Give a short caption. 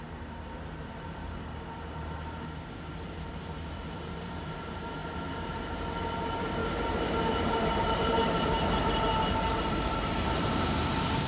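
A heavy freight train hauled by a Class 66 diesel locomotive rolls through, growing louder as it passes.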